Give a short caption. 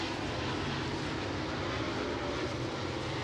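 Dirt late model race cars with V8 engines racing around a dirt oval, a loud, steady blend of engine noise from the field.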